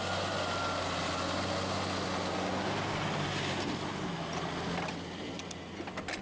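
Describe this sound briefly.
Claas Arion tractor's diesel engine running steadily under load as it pulls a plough through the soil.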